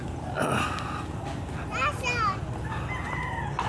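A rooster crowing from about halfway through: a few short sweeping notes, then one long held note. A brief loud noise sounds about half a second in.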